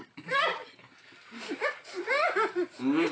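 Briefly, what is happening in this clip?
Several people laughing.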